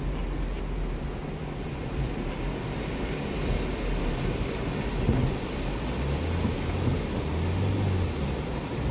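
Loud, steady rush of a fast, muddy mountain stream, the Pagal Nala, tumbling over boulders where it crosses the road. A vehicle's engine runs low underneath as it drives through the stream, its hum growing stronger in the second half.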